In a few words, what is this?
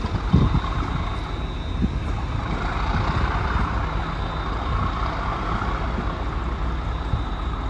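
train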